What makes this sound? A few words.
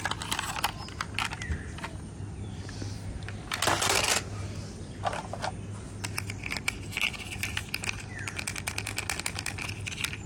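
plastic toy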